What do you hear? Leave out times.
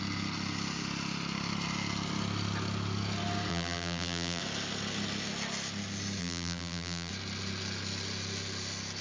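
Petrol-engine vibratory plate compactor running steadily as it tamps loose soil and gravel, with a constant low drone from the engine and the shaking plate.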